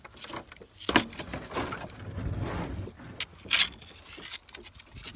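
Kayak paddle strokes: the blades dip and splash in the water in uneven strokes, with a sharp knock a little under one and a half seconds in.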